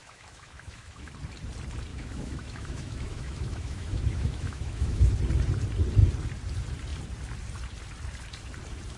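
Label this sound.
rain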